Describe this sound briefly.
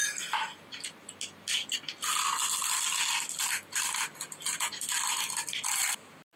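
Crisp, hollow panipuri (gupchup) shells being cracked open with the thumb and crunched while eating, in irregular crackly bursts.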